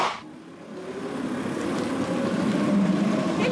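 A blown-up paper bag popped with a single sharp bang just after the start. Then steady city traffic noise, growing louder.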